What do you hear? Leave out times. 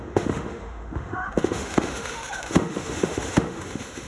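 Aerial fireworks going off in the neighbourhood: many sharp bangs and pops at irregular intervals, some coming in quick clusters.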